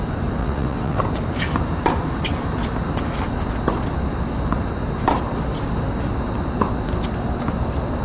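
Tennis ball being struck by rackets and bouncing on a hard court during a rally: sharp pocks at irregular intervals, about nine in all, over a steady background hiss.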